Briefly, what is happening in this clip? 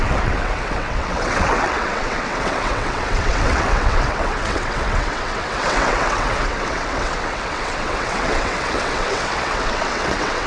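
Small waves washing on the shore, swelling and receding.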